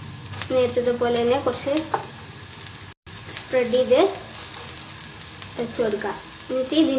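A wooden spatula stirring chopped onions and green chillies frying in oil in a ceramic-coated frying pan, scraping the pan in several strokes that give pitched, sweeping squeaks over a light sizzle.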